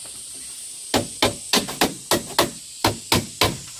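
Nine sharp blows of a hand tool striking in quick succession, about three a second, starting about a second in, as in chopping or knocking on building material.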